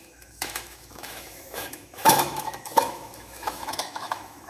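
Plastic hand torch being unscrewed and its batteries handled: scattered plastic clicks and knocks, the sharpest about half a second in and two to three seconds in.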